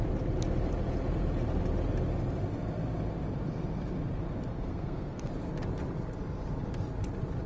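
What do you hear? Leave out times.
Road noise heard inside a moving car: a steady low rumble of engine and tyres.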